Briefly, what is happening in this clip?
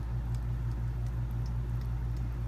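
Mother dog licking and nuzzling her newborn puppies: soft, wet licking clicks over a steady, fast-pulsing low hum.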